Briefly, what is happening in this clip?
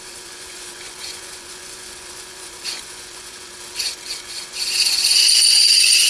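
Drill press running with a steady hum.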